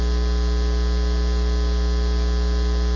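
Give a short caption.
Steady electrical mains hum: a deep, constant buzz with a ladder of higher overtones, unchanging and with nothing else heard over it.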